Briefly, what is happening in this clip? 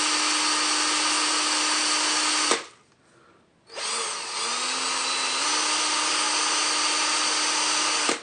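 Cordless drill spinning small brass plane hardware held in its chuck while it is polished with Brasso on a cloth.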